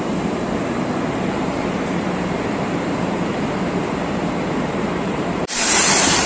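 Steady rumbling hum of trains standing at an underground station platform, with their ventilation and auxiliary machinery running. Nearly five and a half seconds in, the sound breaks off and a louder, hissier stretch of the same platform noise begins.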